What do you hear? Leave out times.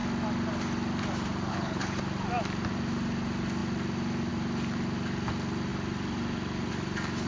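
A steady low motor hum throughout, with a few sharp thuds of a basketball bouncing on the asphalt driveway and hitting the hoop, and players' voices calling out now and then.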